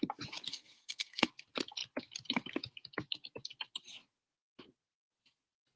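Typing on a computer keyboard: a quick run of keystrokes for about four seconds, then a few scattered key clicks.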